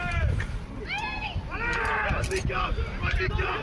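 Several loud shouts from players and spectators during a live American football play, each call rising and falling in pitch, over a low outdoor rumble.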